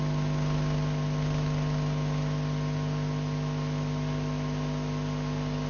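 Steady electrical hum and hiss on the audio track of an old videotape under the studio slate, a buzz of several fixed tones with no change.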